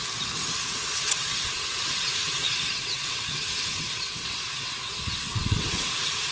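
Steady faint hiss with a few faint high chirps, a single sharp click about a second in, and soft low thumps near the end.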